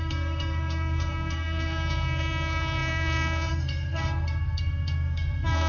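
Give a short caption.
A train horn blowing in long, sustained blasts.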